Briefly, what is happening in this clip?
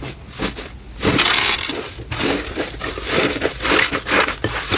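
Crunchy slime being squeezed and pressed by hand, rapid crackling and popping clicks as the beads and air pockets in it are squashed.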